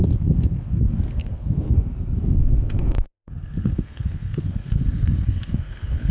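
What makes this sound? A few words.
handling noise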